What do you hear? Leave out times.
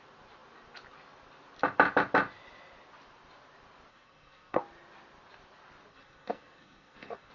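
A silicone spatula stirring and scraping orzo and stock in a metal roasting tin.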